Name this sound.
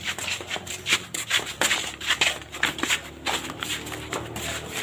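footsteps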